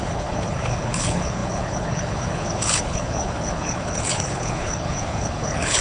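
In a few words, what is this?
trowel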